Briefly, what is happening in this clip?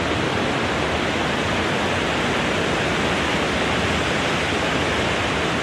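Wind blowing through trees, an even, steady hiss with no gusts or breaks.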